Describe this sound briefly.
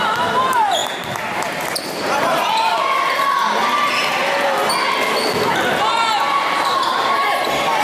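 Basketball game sounds in an echoing gym: voices of players and spectators calling out over one another.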